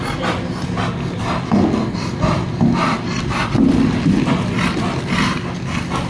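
A horse's hooves stepping across a wooden pallet, four hollow wooden knocks a second or less apart, the loudest about three and a half seconds in, between softer hoofbeats in sand.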